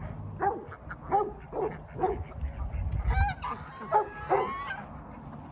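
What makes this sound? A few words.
goose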